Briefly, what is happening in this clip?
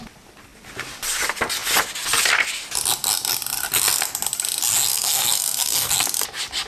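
Close-miked paper and washi tape being handled for a journal collage: tape peeled and torn, and pieces rubbed flat onto the page with the fingers. The sound comes in long scratchy rubbing stretches.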